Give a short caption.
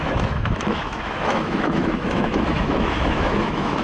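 Bike rolling fast down a leaf-covered forest trail: tyres crunching and skidding over dry leaves and dirt, with many small knocks and rattles from the bike, and wind noise on the microphone.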